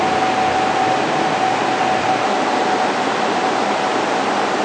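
Steady rushing air noise with a constant mid-pitched hum running through it, typical of a large ventilation or air-conditioning unit running.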